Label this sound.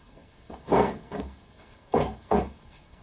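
wood knocks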